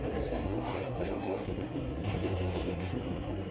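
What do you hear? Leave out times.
New York City subway car in motion, heard from inside: a loud, steady rumble and rattle of the moving train.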